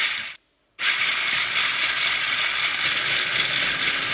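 Black & Decker 8-cup food processor pulsed on almonds, its 450-watt motor spinning the stainless S-blade: a short burst that cuts off, then about a second in a longer steady run of motor whir and nuts being chopped.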